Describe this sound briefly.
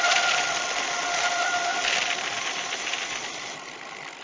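Bicycle rolling downhill, with tyre and wind noise, rattling and ticking from the bike itself, heard through a camera mounted on the frame.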